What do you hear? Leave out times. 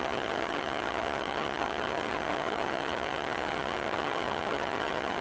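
Freightliner Class 66 diesel-electric locomotive, with its two-stroke V12 engine, running slowly as it approaches hauling empty flat wagons. It grows gradually louder.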